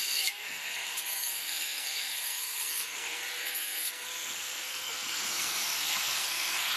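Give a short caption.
Angle grinder running steadily, its abrasive disc grinding the cut corners of an aluminium tube round and smooth.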